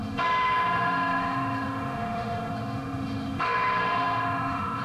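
The big bell of the Kremlin's Spasskaya Tower clock striking the hour: two heavy strokes about three seconds apart, each ringing on and slowly dying away.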